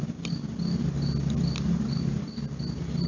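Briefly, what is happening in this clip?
Insect chirping.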